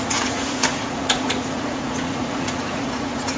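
Computer mouse clicking, about ten short, irregular clicks, faint over a steady low hum.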